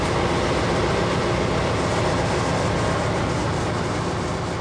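Diesel locomotive running along the main line, heard from its cab: a steady engine drone with rail and wheel noise, easing off slightly near the end.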